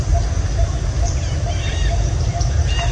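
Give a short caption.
Outdoor ambience.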